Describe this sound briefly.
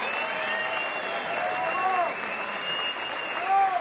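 Audience applauding.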